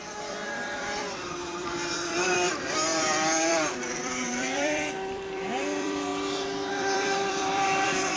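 Racing powerboat engines running at high revs, two engine notes overlapping. One holds steady while the other drops around the middle, as the throttle is eased, and climbs back up.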